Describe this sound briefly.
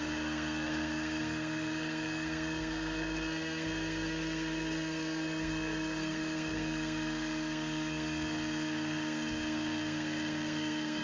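Motorcycle engine running at steady cruising revs, heard from the riding bike itself with wind buffeting the camera microphone.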